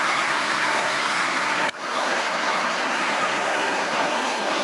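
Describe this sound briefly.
Countertop blender motor running steadily at speed, blending a full jar of cornmeal cake batter.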